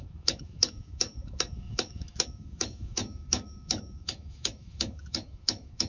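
A hammer tapping a punch to drive a steel roll pin into a pulley hub on a combine's gearbox shaft: light metal-on-metal strikes in a steady rhythm of about three a second, each with a short metallic ring, over a low background rumble.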